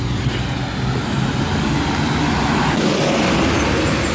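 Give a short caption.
A motor vehicle's engine running close by, growing slowly louder.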